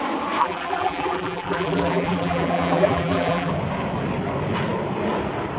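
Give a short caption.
Jet noise of an F-15C Eagle's twin Pratt & Whitney F100 turbofans as it pulls up into a climb.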